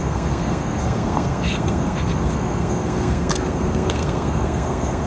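Light clicks of hard plastic pool-cleaner parts and a screwdriver being handled, the sharpest click near the end. Behind them is a faint outdoor background with a steady high whine and a short bird chirp about one and a half seconds in.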